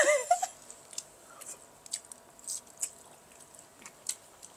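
Eating sounds: chewing and biting food, with scattered short, sharp clicks through the meal. A brief burst of voice with sliding pitch comes right at the start.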